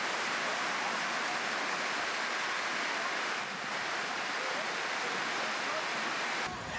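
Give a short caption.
Torrential tropical rain pouring down, a steady, even hiss.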